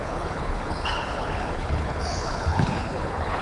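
Indoor basketball game on a hardwood court: a few brief high sneaker squeaks and a single ball bounce just before two and a half seconds in, over a steady hall rumble.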